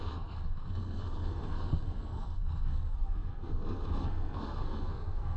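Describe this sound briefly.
Wind rushing over an action camera's microphone and a snowboard's edges scraping across packed snow.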